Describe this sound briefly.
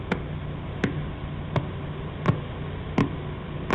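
A pulsar's radio signal played as sound.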